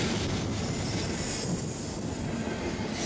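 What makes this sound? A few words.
freight train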